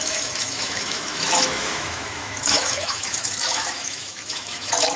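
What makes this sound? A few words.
pouring water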